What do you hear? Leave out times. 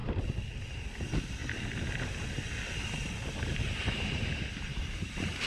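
Wind buffeting a mountain biker's helmet- or chest-mounted action-camera microphone while riding, mixed with Maxxis Aspen 2.4 tyres rolling over sandy gravel trail.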